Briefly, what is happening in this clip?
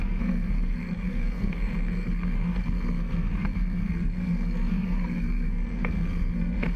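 Steady running noise of a recumbent trike rolling along a paved trail, heard from a camera mounted beside its chain drive: a continuous low hum with a fainter high whine and no letup.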